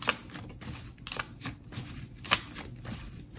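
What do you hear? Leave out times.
A deck of cards being shuffled by hand.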